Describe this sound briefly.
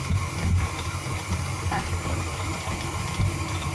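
KitchenAid stand mixer running, its attachment kneading pizza dough in the steel bowl: a steady motor hum with irregular soft thumps as the dough mass knocks around the bowl.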